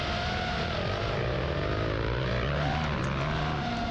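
FPV racing drone's motors and propellers whining, the pitch wavering up and down with the throttle, over the lower sound of dirt bike engines running at changing revs.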